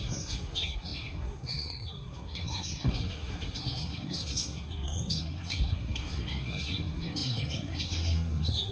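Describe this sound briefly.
Many small birds chirping and calling over a low rumble.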